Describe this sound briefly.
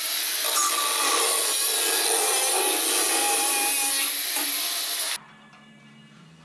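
Angle grinder cutting into the sheet metal at the lower door opening of a 1961 Chevrolet Apache C10 pickup, a steady high grinding hiss.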